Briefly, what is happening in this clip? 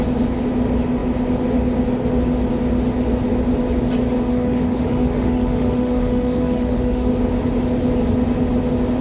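Steady machine hum with a constant low tone and a noisy background; it does not change.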